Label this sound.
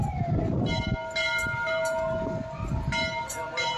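bell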